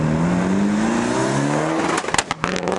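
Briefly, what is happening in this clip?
Cars driving away one after another, engines running under load.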